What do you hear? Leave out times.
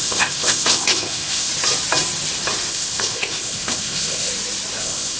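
Prawns and red pepper strips sizzling in a hot wok, stirred with a wooden spoon.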